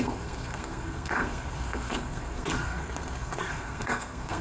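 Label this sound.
spatula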